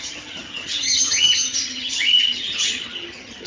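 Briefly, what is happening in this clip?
Cockatiel giving repeated short, harsh calls, each ending in a quick falling note, about eight in two bunches, as it struggles against being caught by hand in a wire cage. Wing flapping and rustling go with the calls.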